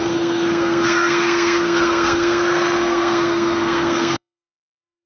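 Shop vacuum running steadily, its motor holding one even hum under a loud rush of air, as the nozzle sucks up broken glass around the empty rear-window frame. It cuts off abruptly near the end.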